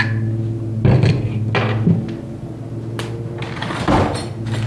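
Pole saw gear head and its plastic cover being pulled apart and set down on a table: a handful of separate knocks and clicks, about a second apart, over a steady low hum.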